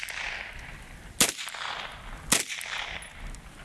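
Three shots from a Type 14 Nambu pistol in 8mm Nambu, about a second apart, each echoing briefly. Then the pistol stops firing because it has failed to cock its firing pin.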